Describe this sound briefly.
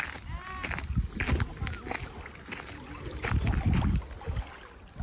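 Small lake waves lapping on a sandy, stony shore, with scattered crunching footsteps and uneven gusts of wind on the microphone.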